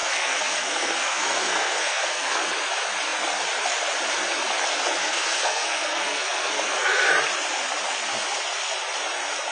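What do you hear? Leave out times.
A small waterfall cascading over rocks into a pool: a steady rush of falling water that slowly grows fainter.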